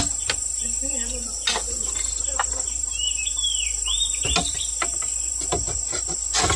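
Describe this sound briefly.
Insects chirring steadily in high, thin tones.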